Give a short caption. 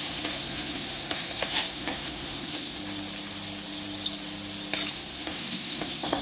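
Sliced red onions sizzling in hot oil in a wok, a steady frying hiss.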